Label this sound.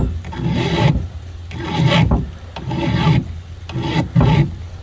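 file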